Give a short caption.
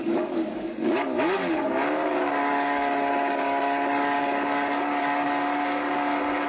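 Motorcycle engines at a sprint start line. The throttle is blipped.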